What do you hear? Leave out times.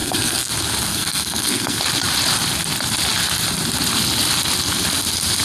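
Diced chicken and onions sizzling in a frying pan over a wood fire.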